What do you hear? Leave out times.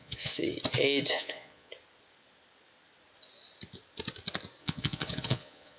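Typing on a computer keyboard.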